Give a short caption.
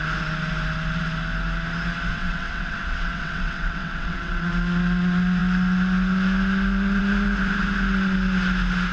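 Honda CBR600RR's inline-four engine running at a cruise, its pitch gently rising and falling with the throttle, over a steady rush of wind and road noise.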